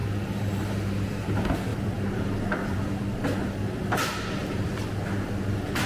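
Steady low hum of processing-plant machinery, with about half a dozen short scraping sounds from a knife cutting a side of pork along the ribs.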